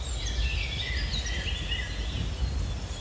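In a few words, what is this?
bird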